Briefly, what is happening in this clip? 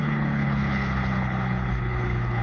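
Ducati Multistrada's L-twin engine and exhaust running under way, heard from under the tail.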